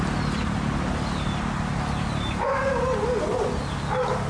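Two short animal calls over a steady low background: a wavering cry nearly two and a half seconds in and a shorter one near the end, with faint high bird chirps.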